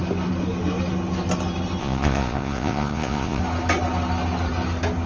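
Steady low mechanical hum, like an idling engine or motor. Over it come a few light clinks of a steel spoon against a steel bowl.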